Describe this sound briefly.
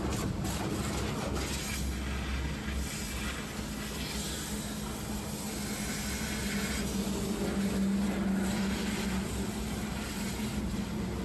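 High-pressure washer spraying water onto the underside of a raised car: a hiss that swells and fades as the jet moves, over a steady low hum.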